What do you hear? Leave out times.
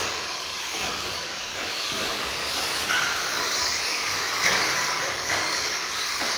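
RC stadium trucks racing on a dirt track: short motor whines rising and falling over a steady hiss.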